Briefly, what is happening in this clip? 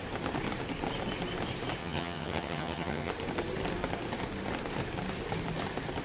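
Steady rain falling, an even, unbroken wash of drops.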